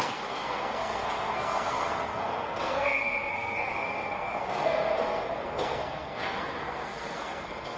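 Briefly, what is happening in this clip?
Ice hockey play in a rink.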